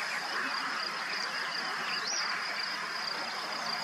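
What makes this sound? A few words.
insect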